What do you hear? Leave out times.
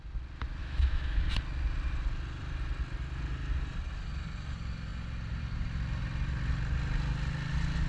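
2015 Ducati Multistrada's L-twin engine running under way, heard from a camera mounted on the bike.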